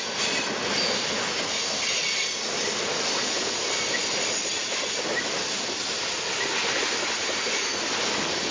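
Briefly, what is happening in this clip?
Freight cars, mostly tank cars, rolling past close by on curved track.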